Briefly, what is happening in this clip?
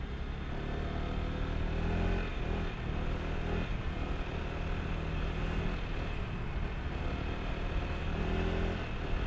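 Honda PCX scooter riding through city traffic: a steady rush of wind over the microphone mixed with the scooter's engine drone.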